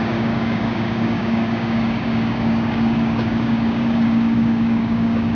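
A dump truck running with a steady, constant hum while its bed is tipped up, feeding mulch out through its tailgate.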